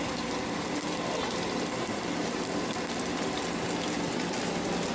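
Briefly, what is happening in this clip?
Bacon strips sizzling in hot oil in a frying pan: a steady hiss.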